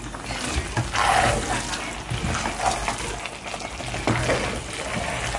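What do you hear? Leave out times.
Wooden spoon stirring cooked rice in a metal pot: soft rustling scrapes of the rice with a few sharp knocks of the spoon against the pot.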